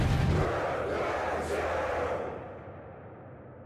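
Loud, dense rushing noise of an anime battle soundtrack's effects. It fades away about two and a half seconds in, leaving a faint low hum.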